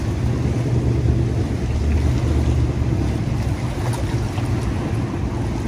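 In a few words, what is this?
motor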